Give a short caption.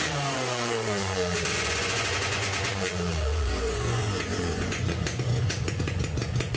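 Yamaha RX King's single-cylinder two-stroke engine revved up and down a few times.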